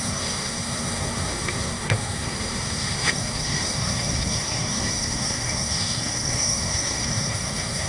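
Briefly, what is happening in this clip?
Insects trilling in the surrounding vegetation: several steady high-pitched trills at slightly different pitches that overlap, break off and start again, over a low hum.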